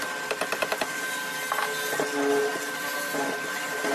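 Bench drilling machine running with a steady motor whine as its bit bores down into a block of wood. About half a second in comes a quick run of about six sharp clicks.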